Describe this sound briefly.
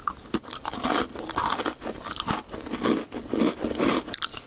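Close-miked biting and crunchy chewing of a small gingerbread cookie: a run of irregular, crackly crunches.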